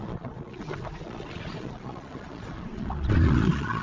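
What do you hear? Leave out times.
Wind buffeting a phone microphone on a moving two-wheeler, mixed with the running engine and road noise.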